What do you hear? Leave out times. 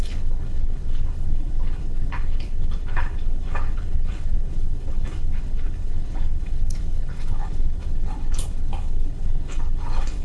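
Close-miked chewing and mouth sounds of someone eating, with many scattered short clicks and smacks, over a steady low hum.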